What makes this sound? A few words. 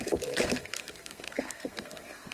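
plastic wrap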